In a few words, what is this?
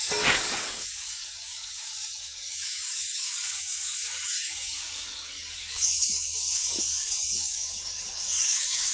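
thermal fogger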